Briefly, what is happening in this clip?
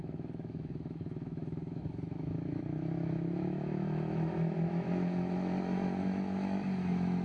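2005 Yamaha YFZ450 sport ATV's single-cylinder four-stroke engine running under a rider, its pitch rising and falling with the throttle.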